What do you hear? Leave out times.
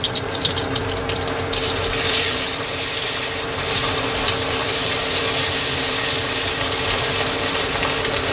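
Beaten eggs sizzling in hot oil in a nonstick wok on an induction cooktop, over the cooktop's steady hum.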